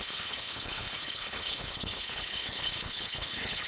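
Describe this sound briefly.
Impact wrench with a 36 mm axle socket hammering without a break on a BMW E70 X5 axle nut. The nut is stubborn and slow to come loose.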